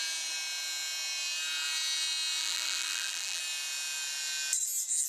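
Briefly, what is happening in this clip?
Dremel rotary tool with a cutting disc: a steady high motor whine.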